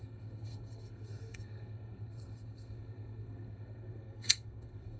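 WE Knife Mini Buster flipper folding knife flipped open: one sharp, loud click about four and a half seconds in as the blade swings out on its ceramic-bearing pivot and snaps into the titanium frame lock. A few faint clicks of the knife being handled come before it.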